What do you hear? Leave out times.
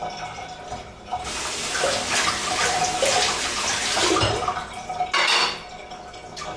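Kitchen tap running into a sink during washing-up, with dishes and pans clanking now and then.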